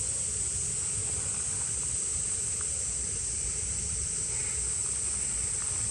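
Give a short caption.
Steady high-pitched insect buzzing over a low outdoor rumble.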